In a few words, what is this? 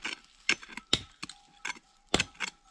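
wood striking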